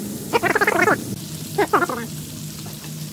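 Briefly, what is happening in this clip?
Raw bacon strips and sausage patties sizzling on a hot flat-top griddle.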